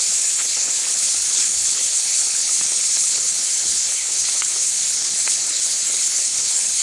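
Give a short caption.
Steady hiss of steam from a running scale Fowler Super BA steam ploughing engine.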